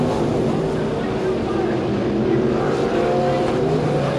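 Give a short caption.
Several winged sprintcar engines running flat out in a pack, their overlapping notes rising and falling in pitch as the cars go through the turns and down the straight.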